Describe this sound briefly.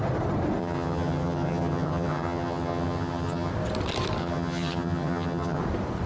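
Steady low outdoor rumble like distant road traffic, with a few short, sharp clicks now and then.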